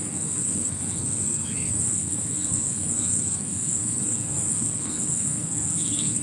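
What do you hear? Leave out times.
Insect chorus trilling high and steadily with a regular pulse, over a low steady background rumble, with a few faint short chirps here and there.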